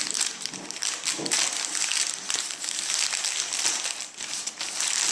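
Thin plastic mailing bag crinkling as it is cut open along one side with scissors and handled, a dense run of crackles.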